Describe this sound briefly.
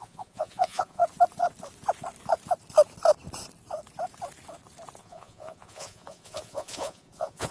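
Rabbit squeaking: short, sharp squeaks and clicks in irregular clusters.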